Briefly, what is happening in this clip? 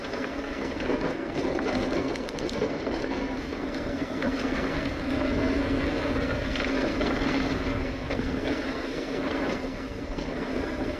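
Mountain bike rolling along a dirt trail: steady tire noise and wind rushing over a chest-mounted camera, with scattered small rattles and clicks.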